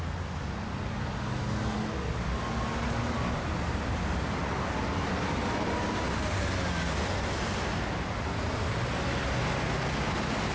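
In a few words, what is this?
traffic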